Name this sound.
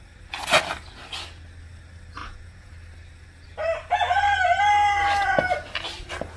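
rooster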